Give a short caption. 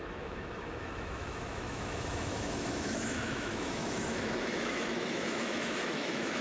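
Voith Maxima diesel-hydraulic locomotive approaching and passing close by at speed.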